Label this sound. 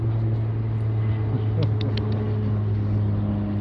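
engine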